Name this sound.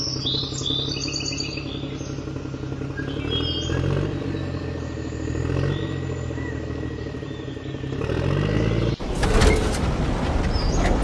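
engine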